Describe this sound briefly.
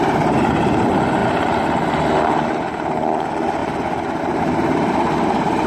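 Helicopter hovering low overhead: a loud, steady din of rotor and turbine with a rapid chop from the blades. The uploader takes it for a military aircraft.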